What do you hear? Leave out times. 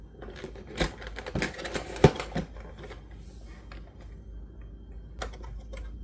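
A cardboard toy box being handled and opened: scattered clicks and knocks with scraping and rustling of the packaging.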